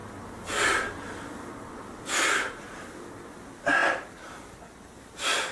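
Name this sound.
breathing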